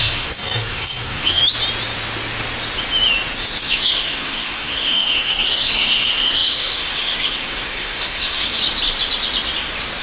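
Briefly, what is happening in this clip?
Birds chirping and calling: many short, high chirps and quick sliding whistles, coming in irregular clusters over a faint steady hiss.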